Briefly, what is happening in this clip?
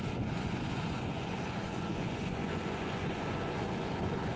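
Airbus A321 airliner's twin jet engines running at taxi power as it taxis past, a steady, loud engine noise with a thin whine riding on it.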